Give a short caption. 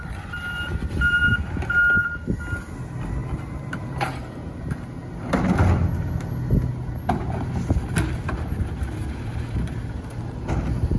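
Autocar ACX rear-loader garbage truck's diesel engine running loudly.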